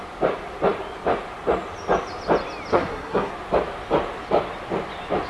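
Steam locomotive running under steam: a steady beat of exhaust chuffs, about two and a half a second, over a continuous hiss of steam.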